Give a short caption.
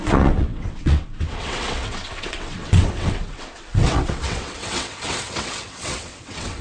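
Wood-shaving bedding being poured out of its plastic-wrapped bale onto a floor: a continuous rustling hiss of falling shavings, with crinkling plastic and a few dull thumps.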